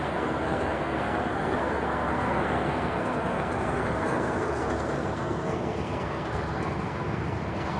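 John Deere compact tractor's diesel engine running steadily as it pulls a Seedavator slit aerator-seeder through Bermuda turf, easing slightly near the end.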